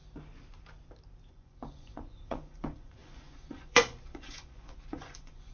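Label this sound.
rooster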